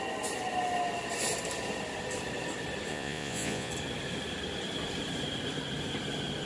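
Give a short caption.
Electric metro train of Bangkok's MRT Purple Line heard from inside the carriage as it slows into a station: a steady high whine, with a lower whine falling in pitch as it brakes, and a few light clicks.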